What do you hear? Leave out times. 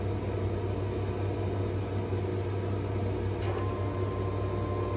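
Steady low hum of cement-loading machinery on a ship's deck.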